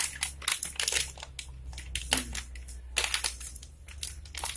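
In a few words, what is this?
frying oil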